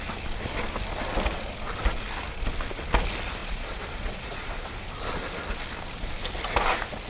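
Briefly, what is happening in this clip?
Mountain bike descending a dirt singletrack: tyres rolling over dirt and dry leaves, with frequent knocks and rattles of the bike over bumps, over a steady low rumble of wind on the microphone.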